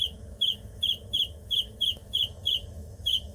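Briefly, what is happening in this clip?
A male cricket calling.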